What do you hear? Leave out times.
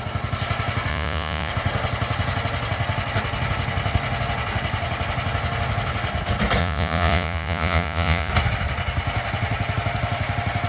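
Mini excavator's small engine running steadily as the tracked machine crawls down a steep slope.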